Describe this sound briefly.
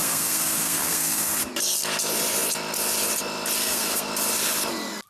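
Pressure washer running, its motor humming under the hiss of the water jet as it rinses foam off a tyre and wheel cover.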